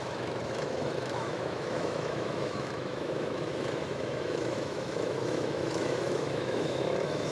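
Racing motorcycle engines running at a distance in a steady, even drone as solo sand-racing bikes come up to the start line.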